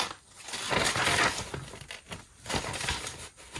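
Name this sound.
paper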